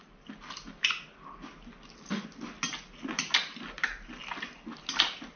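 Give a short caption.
A man eating seafood noodles up close: chewing, with chopsticks clicking against the ceramic bowl, in short irregular sounds.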